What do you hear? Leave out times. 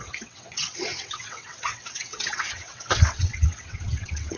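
Water splashing and sloshing in short irregular bursts.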